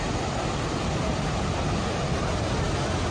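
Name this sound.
waterfall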